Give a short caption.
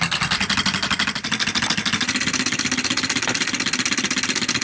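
Homemade six-cylinder solenoid engine running: copper coils, pulsed by a driver circuit, pull magnet pistons in syringe cylinders to turn a bent-wire crankshaft.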